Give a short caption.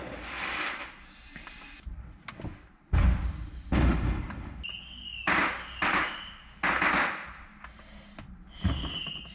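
Fireworks going off: a few single loud bangs.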